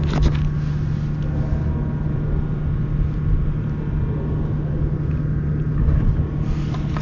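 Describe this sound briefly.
Steady low hum of an idling engine.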